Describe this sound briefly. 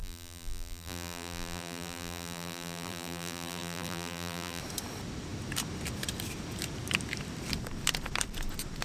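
Food being handled and cooked: a plastic retort pouch crinkles as soup with beef ribs is poured into a metal pan on a portable gas stove, with repeated clicks and clinks of utensils and cookware.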